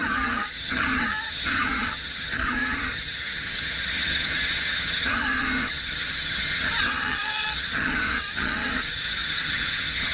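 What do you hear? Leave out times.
Kawasaki KX250F four-stroke single-cylinder dirt bike engine being ridden, revving up and dropping back again and again as the throttle is worked and gears change, over steady wind noise on the camera.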